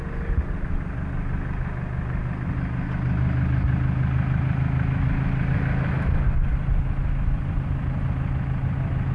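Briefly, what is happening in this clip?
A van's engine idling steadily.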